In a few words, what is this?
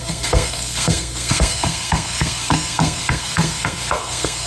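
frying pan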